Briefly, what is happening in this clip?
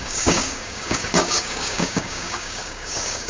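Packing tape on a cardboard shipping box being slit and torn open with a screwdriver: irregular scrapes, clicks and tearing.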